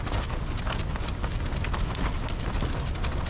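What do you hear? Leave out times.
Strong wind buffeting a Fjallraven Abisko Lite 2 tent, heard from inside: a continuous low rumble of gusts, with rapid, irregular taps and rattles as the fabric is battered.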